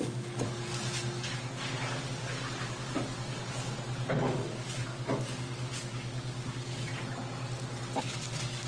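Steady low electrical hum of kitchen equipment, with scattered knocks and plastic rustles as gloved hands handle a rice-cake slab on a plastic-lined metal tray. The loudest knock comes a little over three and a half seconds in, and a sharp tap comes near the end.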